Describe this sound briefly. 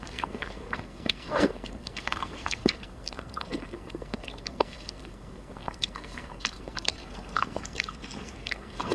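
Close-miked eating sounds of a person biting and chewing sauce-coated braised meat, in irregular smacks and clicks.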